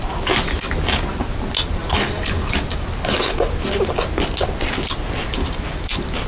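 Close-up chewing of a mouthful of spicy noodles, soft and wet, with a few sharp clicks, the clearest about a half and one and a half seconds in.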